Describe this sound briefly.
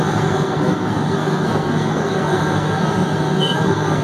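Haul truck's diesel engine idling steadily, heard from inside the cab.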